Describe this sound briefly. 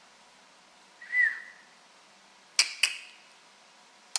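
African grey parrot giving one short whistle that rises and falls.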